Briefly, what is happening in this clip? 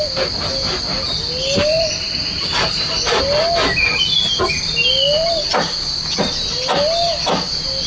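Forest insects keep up one steady high-pitched trill throughout.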